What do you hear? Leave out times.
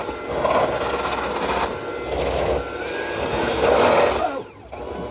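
Cuisinart electric hand mixer running, its beaters whisking yeast waffle batter and rubbing against a stainless steel bowl.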